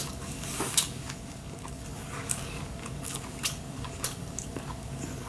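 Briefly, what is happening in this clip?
A man eating at close range: chewing and mouth sounds, with frequent irregular light clicks of wooden chopsticks against ceramic plates and bowls, over a steady low hum.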